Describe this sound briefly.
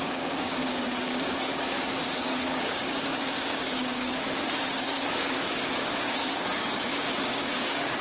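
First-generation Camaro drag car's engine idling with a steady drone.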